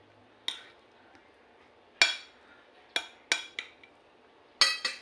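Metal fork and spoon clinking against a plate while eating. About seven sharp, ringing clinks come at uneven intervals; the loudest is a little over two seconds in, and a pair comes near the end.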